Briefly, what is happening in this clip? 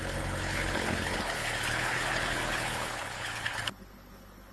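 Willys flat-fender jeep engine running steadily as it drives a dirt trail.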